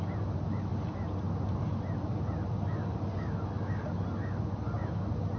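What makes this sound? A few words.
bird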